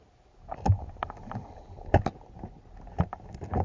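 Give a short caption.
Muffled underwater knocks, clicks and scrapes picked up by an action camera in its housing, as a freediver's speargun and gloved hand work against rock.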